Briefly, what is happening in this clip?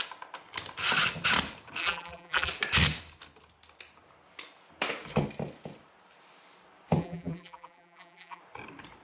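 A plastic electrical receptacle and stiff copper house wires handled and bent at a wall box.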